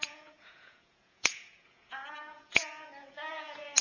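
A woman singing a cappella in held notes, snapping her fingers in time about once every second and a quarter; the snaps are the loudest sounds.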